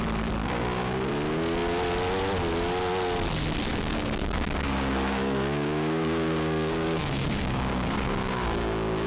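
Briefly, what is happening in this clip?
250 cc four-stroke kart engine at full racing effort, loud and close: revs climb on each straight and fall back for each corner, over and over.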